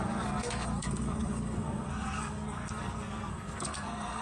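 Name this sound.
rumble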